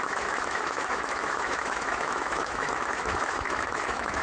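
Audience applauding: many hands clapping together at a steady level, with no let-up.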